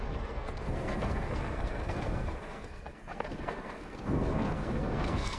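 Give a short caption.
Downhill mountain bike descending a dry dirt trail at speed: wind buffeting the bike-mounted camera's microphone over the rumble and crunch of tyres on dirt.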